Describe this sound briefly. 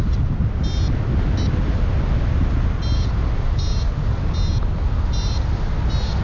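Airflow rushing over the microphone during a paraglider flight.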